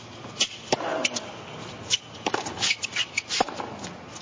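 Tennis rally on a hard court: sharp racket-on-ball strikes about a second apart, shoe squeaks, and a player's short grunt with a falling pitch about a second in.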